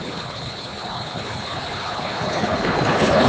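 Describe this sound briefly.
A road vehicle passing close by.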